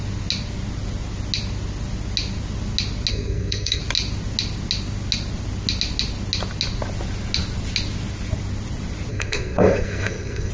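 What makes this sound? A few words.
Geiger counter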